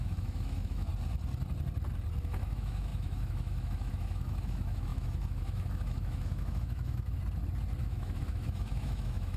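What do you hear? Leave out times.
Powerboat engine running at low speed through a channel, a steady deep rumble heard from the boat's own deck.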